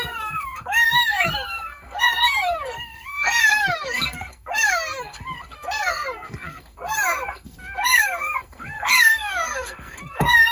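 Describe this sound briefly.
Several newborn Jindo puppies crying at once: high, overlapping squeals and whimpers that rise and fall in pitch, with hardly a pause.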